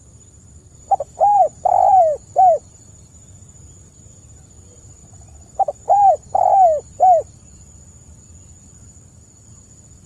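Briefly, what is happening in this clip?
Spotted dove (tekukur) cooing.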